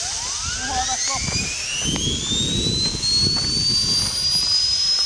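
A high whine rising steadily in pitch over several seconds, like a jet turbine spooling up, over a rushing noise. It levels off near the top and cuts off suddenly at the end.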